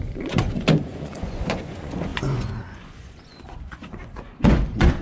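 A string of sharp knocks and clicks, then two loud thumps close together near the end.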